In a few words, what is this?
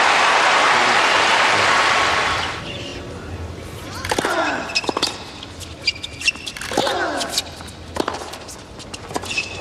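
tennis match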